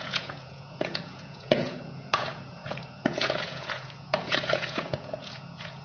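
Metal spoon stirring thick gram-flour batter with sliced onion and potato in a plastic bowl: irregular clacks and scrapes of the spoon against the bowl, with wet squishing of the batter.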